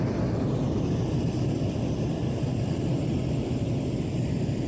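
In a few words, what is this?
balloon burner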